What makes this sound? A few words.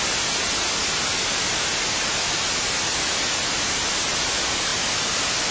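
static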